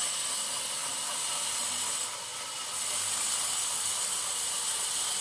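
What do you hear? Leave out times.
Sawmill band saw ripping a fresh wattle log lengthwise: a loud, steady whine and rasp of the blade cutting through the wood.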